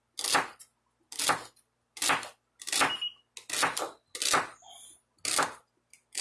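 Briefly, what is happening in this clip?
Kitchen knife chopping celery on a wooden cutting board.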